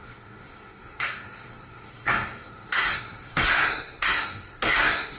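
Steel frame bars being knocked against each other: about six sharp metal knocks, each trailing off, the later ones running longer.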